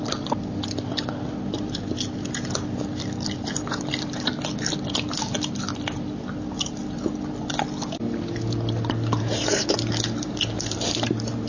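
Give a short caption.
Close-miked candy being bitten and chewed.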